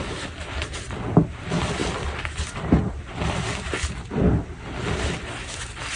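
Dyed gym chalk, re-formed into blocks, being crumbled and crushed: irregular soft crunches and powdery hiss, with a sharp crack near the end.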